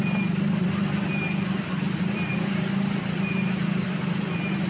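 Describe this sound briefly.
Steady low mechanical hum, like a motor running.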